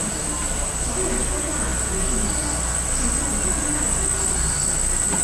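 Airport terminal ambience: faint distant voices over a steady low hum, with a constant high-pitched whine.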